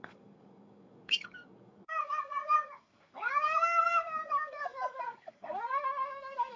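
Two short clicks, then a calico cat meowing in three drawn-out calls, each rising and then falling in pitch; the middle call is the longest.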